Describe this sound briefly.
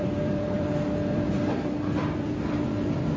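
Wood block making machine running steadily: a loud, even mechanical drone with a constant hum and a few light clicks.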